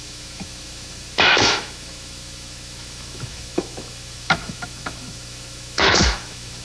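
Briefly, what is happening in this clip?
Wooden frame parts being fitted and clamped together, with scattered light clicks and knocks.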